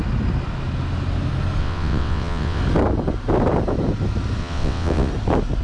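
Road traffic at an intersection, with a heavy diesel truck engine giving a steady low drone; from about halfway in, wind gusts buffet the microphone.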